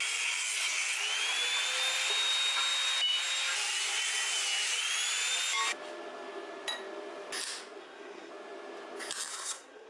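Angle grinder cutting through a steel scooter exhaust pipe, its high whine rising and falling as the disc bites for about six seconds. It then stops abruptly, giving way to the quieter, irregular crackle of electric welding.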